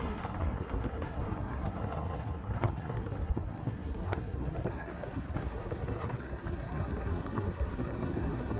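A four-wheel-drive vehicle driving along: a steady rumble of engine and tyres with wind buffeting the microphone, and a few light knocks and rattles.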